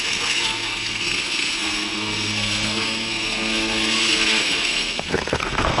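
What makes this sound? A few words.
roller slide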